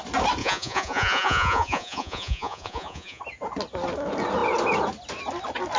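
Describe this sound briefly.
Free-range chickens clucking and calling as they crowd in for feed.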